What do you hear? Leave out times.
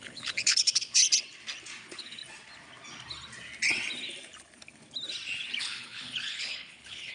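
Budgerigars chirping.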